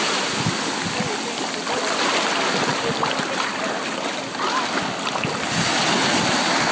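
Small surf breaking and washing up a sandy beach, a steady rushing wash that eases in the middle and swells again near the end.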